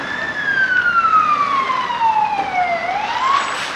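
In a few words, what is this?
siren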